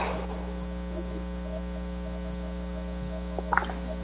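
Steady electrical mains hum on a video-call audio feed. There is a brief hiss-like burst at the start and a few soft clicks near the end.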